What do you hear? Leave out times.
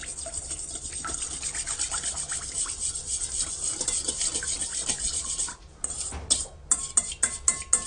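Wire balloon whisk beating a salve mixture in a stainless-steel bowl, its wires scraping and clicking against the metal steadily.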